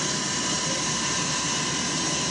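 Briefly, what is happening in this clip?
CNC jigsaw's reciprocating blade sawing curved furniture-frame parts out of chipboard, over the steady running of the machine with a constant high whine. The sound shifts abruptly a few times.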